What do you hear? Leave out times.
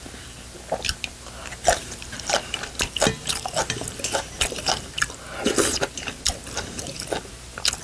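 Close-miked chewing and biting of kimchi, with some crunching, and scattered sharp clicks of a spoon and chopsticks against a stainless steel bowl.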